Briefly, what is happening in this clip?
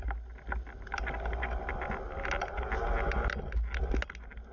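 Dirt bike engine running under way, with wind buffeting the bike-mounted microphone and frequent sharp knocks and rattles from the bike.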